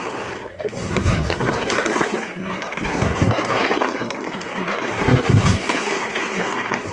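Off-road electric unicycle rolling over rough, rocky ground: irregular crunching and knocks from the tyre, with a few heavier thumps about five seconds in.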